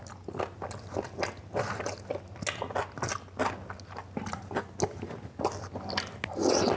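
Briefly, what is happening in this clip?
Close-up chewing and crunching of a mouthful of rice, mutton curry and crisp papad, with many short crackles and wet mouth sounds throughout.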